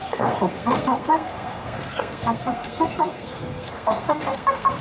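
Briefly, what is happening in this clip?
Chickens clucking.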